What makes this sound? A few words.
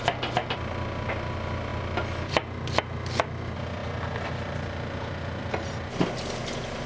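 knife chopping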